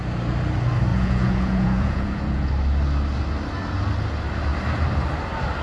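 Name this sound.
outdoor ambience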